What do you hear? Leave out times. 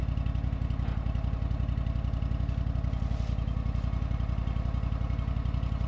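ATV engine running steadily, with two sharp clicks.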